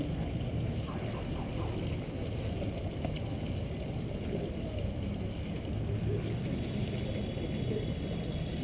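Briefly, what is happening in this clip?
Steady low outdoor rumble, muffled through a head-mounted GoPro's housing, with no single clear event.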